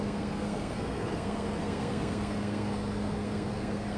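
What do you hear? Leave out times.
Aeropro Eurofox light aircraft's engine and propeller droning steadily in level flight, heard from inside the cabin.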